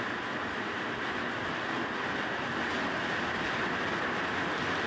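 Heavy rain pouring down, a dense steady hiss that grows slightly louder.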